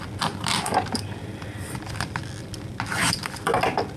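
A folding knife cutting and tearing open the wrap of a sealed trading-card box: short scratchy scrapes and rustles, in one cluster at the start and another about three seconds in.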